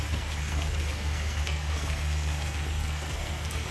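Steady rain falling on a wet paved driveway and yard, an even hiss, with a steady low rumble underneath.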